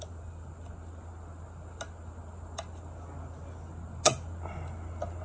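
Metal clicks and ticks of snap-ring pliers and a screwdriver working a hardened-steel retaining ring up a rear axle shaft, a few light clicks and one loud, sharp click about four seconds in, over a steady low hum.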